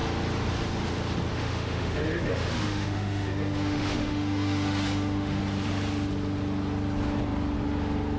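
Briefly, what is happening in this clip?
Motorboat engine running steadily at speed, with water rushing and splashing along the hull.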